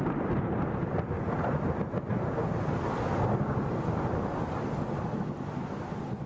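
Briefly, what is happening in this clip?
A close thunderclap over rain.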